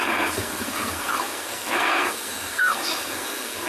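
Lion cub calling faintly in distress for its mother: three soft breathy calls, about one every two seconds, with two brief high falling mews between them.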